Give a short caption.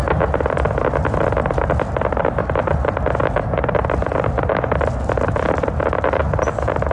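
Aerial fireworks bursting and crackling, many sharp pops over a continuous low rumble.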